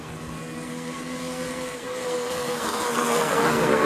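An engine running with a steady hum that grows gradually louder.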